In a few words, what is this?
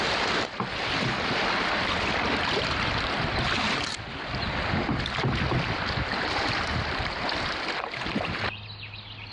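kayak paddle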